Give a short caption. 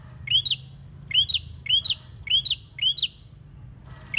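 Caged prenjak singing.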